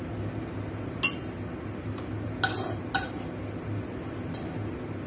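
A utensil clinking and scraping against a non-stick wok as fried rice is emptied out of it: a few short sharp taps, the loudest about a second and a half and two and a half seconds in, over a steady low hum.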